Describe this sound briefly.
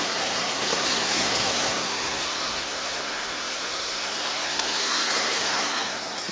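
Small waves breaking and washing up on a sandy beach: a steady surf hiss that swells and eases.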